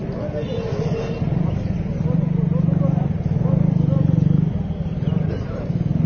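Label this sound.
vehicle engine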